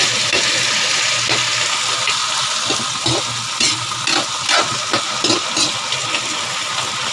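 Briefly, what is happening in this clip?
Wild pig meat and tomatoes sizzling steadily in a metal wok, with repeated scrapes and clinks of a metal ladle stirring against the pan.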